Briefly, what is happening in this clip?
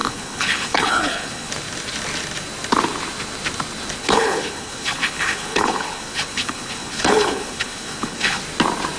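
Long tennis rally on clay.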